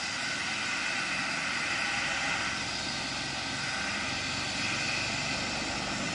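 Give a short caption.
Airbus H135 trauma helicopter running on the ground.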